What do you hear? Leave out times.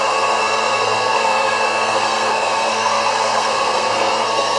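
AE300L-P desktop laboratory high-shear emulsifier homogenizer running in a beaker of liquid.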